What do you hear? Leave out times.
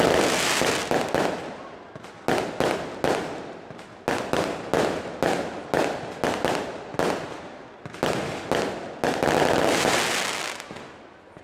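Aerial fireworks display.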